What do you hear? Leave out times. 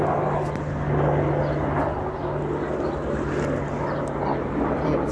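A steady low engine drone.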